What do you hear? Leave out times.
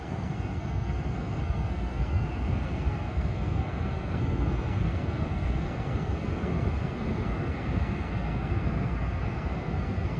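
Steady rush of water pouring over the spillway of a dam that is full to capacity, under heavy wind buffeting the microphone.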